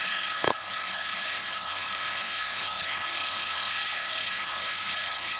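Air traffic control radio channel open between transmissions: steady hiss and crackle with a high steady whine, and one sharp click about half a second in.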